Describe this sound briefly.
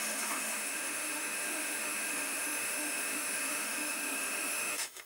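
Mill-drill spindle turning a thread tap at 200 RPM into an aluminium casting, a steady motor hum with a constant high whine.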